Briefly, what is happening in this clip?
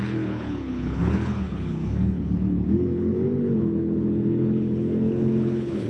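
Formula Offroad buggy's engine revving hard under full wheelspin in loose sand, its pitch surging up and falling back again and again. Loose sand sprays from the tyres, and the engine drops off briefly late on before revving up again.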